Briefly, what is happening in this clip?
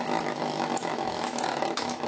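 Two Infinity Nado 3 battle tops spinning and scraping around a plastic arena, a steady whirring grind peppered with small clicks.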